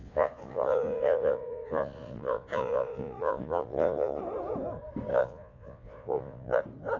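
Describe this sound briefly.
Dogs barking and yelping over and over, in alarm at a fake tiger.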